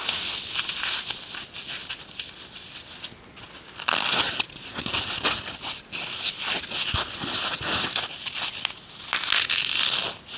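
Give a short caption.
Dry floral foam being crushed and crumbled between fingers: irregular crisp crunching and crackling, with a few sharp snaps and several louder spells of crunching.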